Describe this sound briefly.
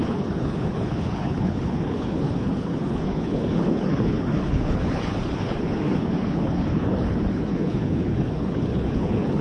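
Whitewater river rapids rushing and churning close around a kayak, a loud steady roar with water splashing over the boat-mounted microphone.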